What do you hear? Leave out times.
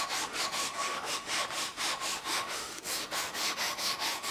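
Strip of 240-grit sanding belt drawn quickly back and forth around a brake master cylinder piston clamped in a vise, polishing its running surfaces.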